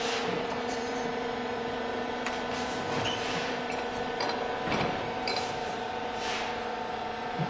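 Truck-mounted concrete mixer pump running with a steady, pitched machine hum, and a few short noisy swishes over it.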